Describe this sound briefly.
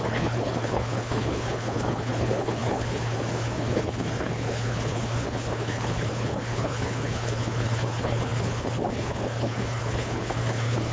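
Small motorboat running steadily under way: a constant low engine drone under the rush of water and wind on the microphone.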